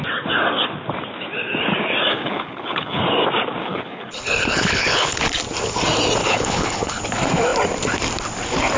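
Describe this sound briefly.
Hog dogs barking and baying a hog off in the woods, over the thuds and brush noise of someone moving fast through the undergrowth.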